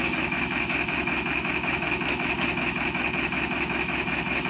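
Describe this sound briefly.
Stuck truck's diesel engine idling steadily with an even, fast pulse.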